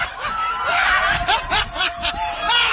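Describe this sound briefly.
Several people laughing and shrieking, high-pitched voices overlapping with short rising and falling cries.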